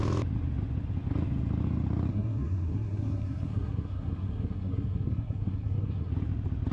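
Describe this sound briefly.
Harley-Davidson Sportster XL1200X Forty-Eight's V-twin engine running steadily under way, heard from the bike.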